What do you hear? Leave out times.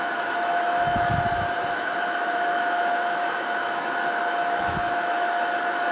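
Tineco Floor One S7 Steam cordless wet-dry vacuum running in steam mode: a steady whine from its suction motor over a constant rushing of air.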